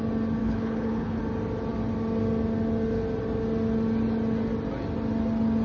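Dalongkai Y81K-630 hydraulic metal baler running on its test, its electric motors and hydraulic pumps giving a steady hum with a constant pitched tone.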